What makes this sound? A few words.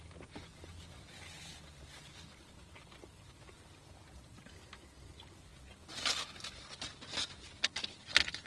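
paper wrapper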